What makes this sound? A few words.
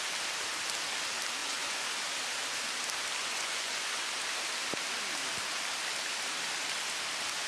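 rain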